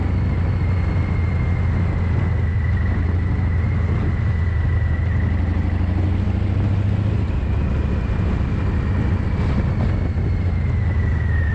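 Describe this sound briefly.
Harley-Davidson Fat Boy 114's Milwaukee-Eight V-twin running through a Vance & Hines exhaust while riding: a steady, heavy low rumble under a thin high whine that drifts slowly in pitch.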